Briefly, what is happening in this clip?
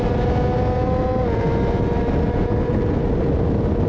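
Sport motorcycle engine heard from on board at track speed.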